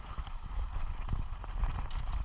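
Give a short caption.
Mountain bike riding over a rough dirt trail: tyres rumbling on the packed dirt and the bike rattling and knocking over the bumps, with wind rumble on the microphone.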